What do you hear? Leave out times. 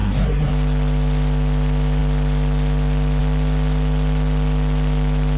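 Steady electrical mains hum, a low buzz with many overtones that does not change at all.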